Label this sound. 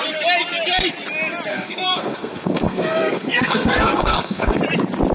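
shouting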